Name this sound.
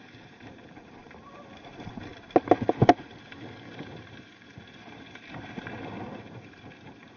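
bicycle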